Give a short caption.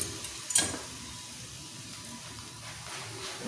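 Methi paratha frying in oil on a flat tawa griddle, sizzling faintly.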